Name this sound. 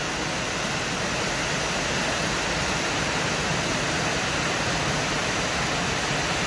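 waterfall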